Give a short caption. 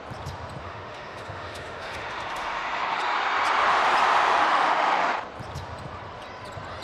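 Live basketball game sound in an arena.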